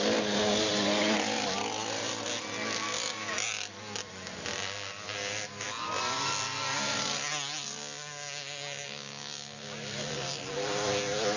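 Small two-stroke moped engines revving as racers ride a dirt track, the buzzing pitch rising and falling with the throttle, several engines at once in places.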